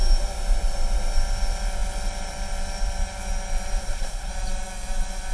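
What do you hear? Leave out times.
Steady low hum and rumble, with a few faint steady tones higher up; no speech.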